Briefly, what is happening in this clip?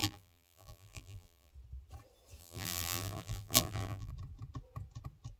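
Irregular light metallic clicks and rattles of a spanner working the handbrake cable adjuster nut at the base of the handbrake lever.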